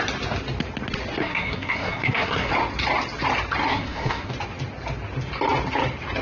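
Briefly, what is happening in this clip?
Dogs jumping up and jostling on a tiled floor, with sharp clicks of claws on the tiles and short, irregular dog noises.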